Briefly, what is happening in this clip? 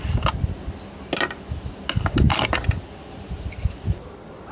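A screwdriver, screw, washer and hook spring clinking and clicking against the plastic housing of a sewing machine foot pedal as it is taken apart.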